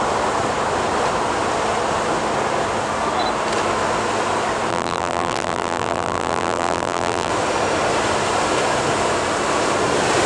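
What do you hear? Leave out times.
Paddle wheels of the paddle steamer La Suisse churning the lake water as she berths.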